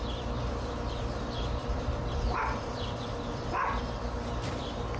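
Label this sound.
animal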